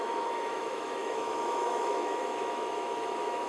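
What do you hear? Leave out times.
Stand mixer motor running at medium-high speed, its wire whisk beating egg whites and sugar toward stiff, glossy meringue peaks.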